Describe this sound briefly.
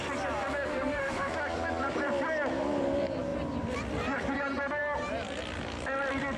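Autocross race cars' engines running and revving on the dirt circuit, with a steady low hum under them and a voice talking over it.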